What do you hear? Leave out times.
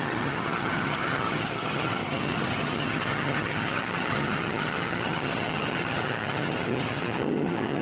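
Distant thunder of an approaching thunderstorm rumbling over a steady rushing hiss of storm wind.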